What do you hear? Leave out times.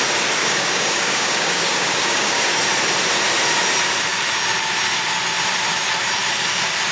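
Jet engine noise from an A-10 Thunderbolt II's General Electric TF34 turbofans running on the ground.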